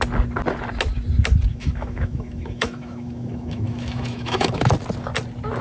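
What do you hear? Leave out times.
Footsteps crunching and scuffing on dry, gravelly dirt close to the microphone.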